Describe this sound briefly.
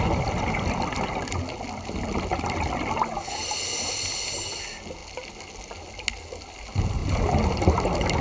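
Scuba diver breathing through a regulator, recorded underwater: a short hiss of inhaling.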